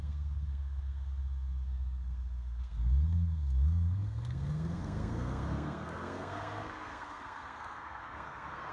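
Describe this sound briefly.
Audi S5 4.2-litre V8 through an Eisenmann rear silencer and quad tailpipes.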